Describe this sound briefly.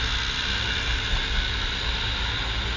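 Riding noise from a motor scooter: engine and road noise mixed with heavy wind rumble on the microphone.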